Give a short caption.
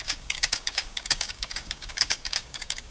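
Typing on a computer keyboard.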